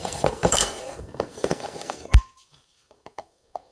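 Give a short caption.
Packaging of a toy fingerboard box being torn open and crinkled by hand: two spells of rustling and tearing.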